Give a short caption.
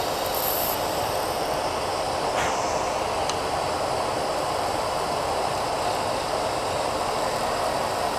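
Lathe running steadily while a hand-held turning tool cuts the spinning resin blank.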